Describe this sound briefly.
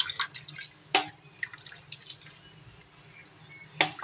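Wooden spoon stirring soaked chana dal, sliced onion and part-cooked beef in watery broth in a metal pressure cooker: faint, scattered splashes and clicks of the spoon against the pot.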